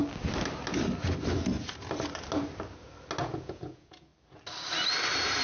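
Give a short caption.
Light knocks and scrapes of a wooden board and metal angle brackets being handled against a wooden wall.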